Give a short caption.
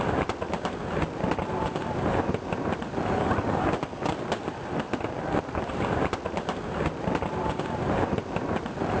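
Aerial fireworks shells bursting in quick succession, a continuous rumble of overlapping booms and crackles with no pause.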